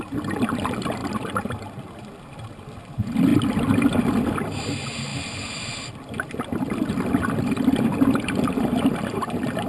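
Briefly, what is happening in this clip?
Scuba diver breathing through a regulator underwater.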